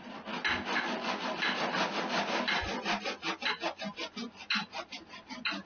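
Wood being rasped by hand at a workbench: longer scraping strokes at first, then quicker short strokes, about four a second.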